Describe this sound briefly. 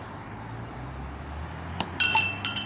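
Metal horseshoes clanking, metal on metal with a short ring. A few sharp knocks come first.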